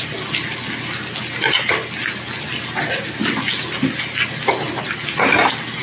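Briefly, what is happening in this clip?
Pork belly sizzling steadily on a tabletop grill plate, a continuous frying hiss dotted with sharp crackles and clicks.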